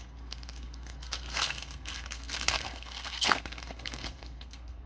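Plastic wrapper of a Donruss baseball card pack crinkling and tearing as it is ripped open by hand, in a run of sharp crackles loudest in the middle.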